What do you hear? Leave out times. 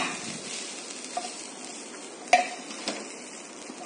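A wooden spoon scrapes carrot fry out of a hot nonstick frying pan onto a ceramic plate.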